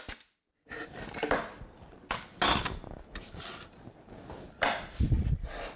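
A pneumatic nailer fires into plywood, two quick sharp snaps near the start, then plywood jig parts are handled on a wooden workbench, with irregular knocks, clatters and scraping and one loud knock about four and a half seconds in.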